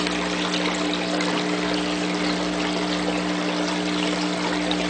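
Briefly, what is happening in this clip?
Aquarium water trickling and splashing steadily, as from a filter's return flow, over a steady low hum.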